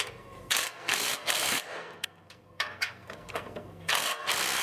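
Ridgid cordless impact driver with a 5/16 hex bit hammering button-head bolts tight, in several short bursts.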